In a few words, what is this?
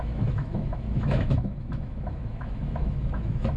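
truck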